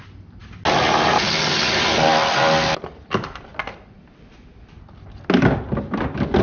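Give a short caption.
Cordless electric ratchet running in two bursts.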